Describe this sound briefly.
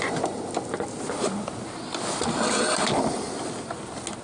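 Scattered clicks, taps and light scrapes of a small precision screwdriver working the tiny screws under the aerial of a Roberts R9974 radio's plastic case, with the odd knock of the case and tools on the bench.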